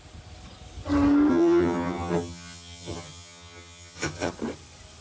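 A loud sound of just over a second, a steady pitch that steps up and then down, followed by a knock and then a quick run of sharp clicks near the end from a rotary battery disconnect switch being turned.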